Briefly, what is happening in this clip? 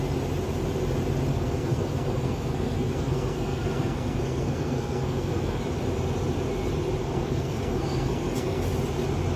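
Pesa Link 730ML diesel multiple unit pulling in alongside the platform.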